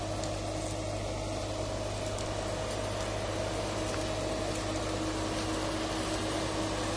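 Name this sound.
sprayer engine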